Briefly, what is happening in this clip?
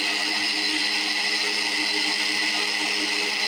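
Electric mixer grinder running steadily, its motor whirring as it grinds tomatoes, green chillies and ginger into a paste.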